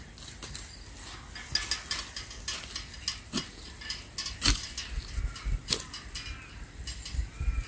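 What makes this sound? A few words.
clicks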